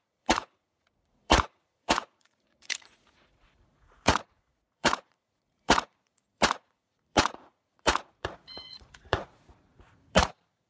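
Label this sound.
pistol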